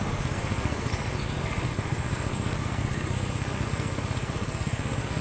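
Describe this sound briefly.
Caterpillar 120H motor grader's diesel engine running steadily while it grades a dirt road with its blade down.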